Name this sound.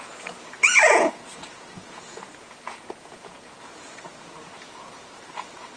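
puppy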